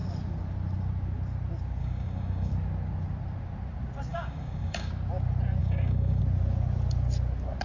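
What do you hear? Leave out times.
Low rumble of wind buffeting the microphone outdoors.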